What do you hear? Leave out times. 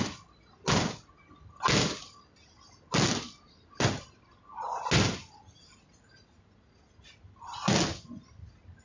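Punches and strikes landing on handheld Muay Thai pads.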